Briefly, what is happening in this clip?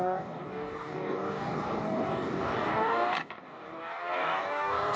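Turbocharged 2.0-litre four-cylinder of a big-turbo Mk7 Volkswagen Golf R being driven hard, its engine note climbing in pitch, dropping off and climbing again several times as the driver accelerates and lifts between corners.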